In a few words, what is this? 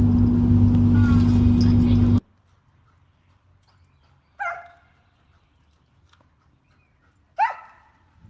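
dog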